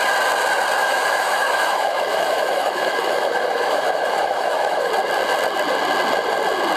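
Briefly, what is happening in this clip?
Pressure-washer nozzles jetting water underwater, recorded from beneath the surface: a loud, steady rushing hiss with a high whine held throughout.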